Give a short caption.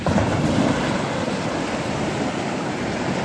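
Small waves breaking and washing up a coarse-sand shore, heard close with wind on the microphone.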